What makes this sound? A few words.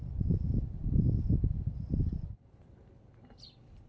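cricket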